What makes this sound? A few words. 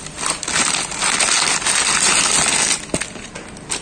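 plastic bag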